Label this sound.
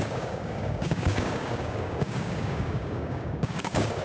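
fireworks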